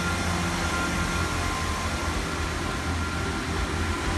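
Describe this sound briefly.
Class 158 diesel multiple unit pulling away under power.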